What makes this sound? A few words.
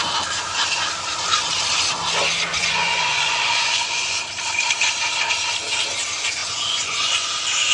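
air blow gun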